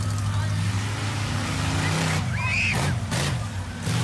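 Monster truck engine running and revving, its pitch rising and falling.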